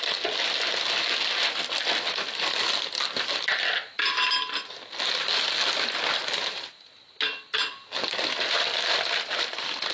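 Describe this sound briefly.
A plastic bag of ice crinkling and rustling as ice cubes are taken out and dropped into a glass blender jar, with sharp clinks of ice on glass. It comes in stretches with several short pauses between them.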